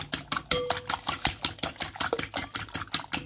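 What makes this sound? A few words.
fork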